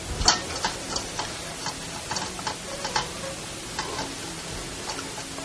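Light, irregular clicks and taps of chicken pieces being breaded: dredged through bowls of cornstarch and egg wash, shaken off and set on a wire rack. The taps come thickest in the first half and thin out later.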